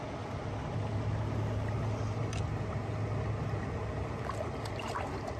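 Shallow stream running steadily over stones, with a few light splashes and clicks in the middle and later on as a hand lowers a small fish into the water to release it; the sound fades out just before the end.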